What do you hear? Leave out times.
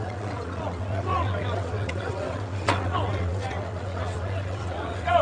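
Scattered distant voices of softball players calling across the field over a steady low hum.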